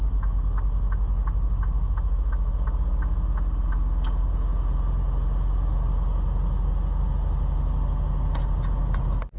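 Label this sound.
truck engine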